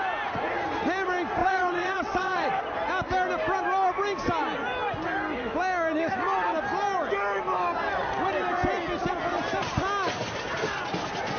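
Men's voices talking and shouting excitedly without a pause, with crowd noise underneath.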